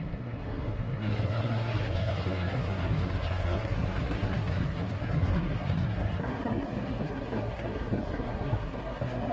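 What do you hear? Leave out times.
John Deere tractor engine running steadily under load while driving a feed wagon that discharges feed, heard as a constant low hum.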